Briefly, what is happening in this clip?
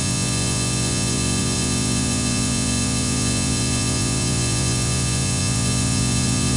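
Steady electrical hum with background hiss and no other sound; a low buzz that never changes.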